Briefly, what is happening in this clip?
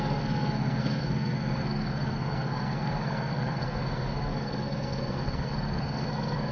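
Rural outdoor ambience.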